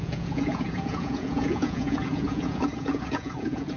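Running water with a steady low hum beneath it and scattered small clicks.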